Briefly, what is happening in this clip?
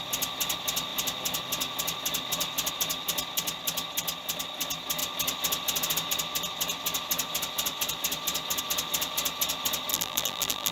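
Rolls-Royce B6 4.2-litre straight-six engine of a Daimler Ferret running.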